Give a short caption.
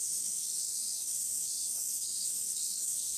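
Cicadas shrilling in a steady, high-pitched drone.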